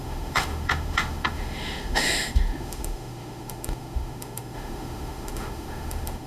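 Sharp clicks at a computer: four quick ones about half a second in, then a short rustle and a few fainter clicks.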